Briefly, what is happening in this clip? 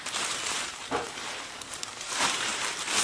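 Plastic-wrapped bundles of dry grain sheaves crinkling and rustling as they are grabbed and shifted by hand, with a string of irregular crackles.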